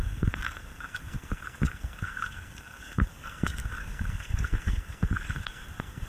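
Black Labrador retriever wading through a shallow puddle, its paws splashing and sloshing in the water in irregular steps.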